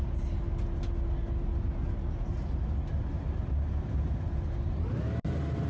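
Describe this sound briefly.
Airport limousine bus heard from inside the passenger cabin: steady engine and road rumble with a constant engine tone.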